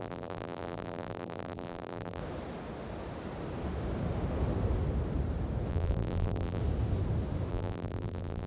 Ana'ana Point, Tamakautoga, Niue - Ana'ana Point Atmos